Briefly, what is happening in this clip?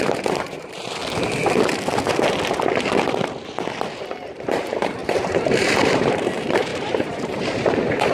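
Many fireworks and firecrackers going off at once, a dense, continuous crackle of overlapping bangs and pops.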